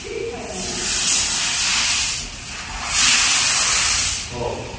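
Compressed air hissing from an automatic assembly machine's pneumatics, in repeated bursts of one to two seconds with short pauses between them.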